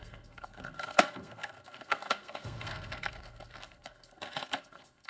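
Plastic-and-cardboard retail box of an Otterbox Commuter phone case being opened by hand: a run of irregular clicks and snaps from the plastic and card, the sharpest about a second in.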